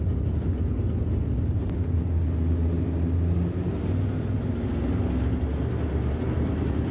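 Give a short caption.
Crate late model dirt race car's V8 engine running hard at racing speed, heard from inside the cockpit.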